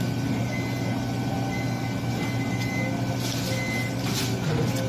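Steady low mechanical hum of room machinery, with a few brief soft noises late on and a louder noise at the very end.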